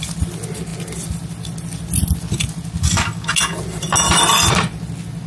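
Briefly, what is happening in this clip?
Scattered clicks, taps and clinks of small plastic and metal parts as a SRAM Eagle GX 12-speed rear derailleur is taken apart by hand and its pieces are set on a workbench.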